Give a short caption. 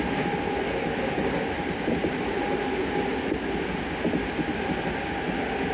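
Yokohama Municipal Subway 3000A electric train running at speed through a tunnel: a steady, loud rumble of wheels on rail.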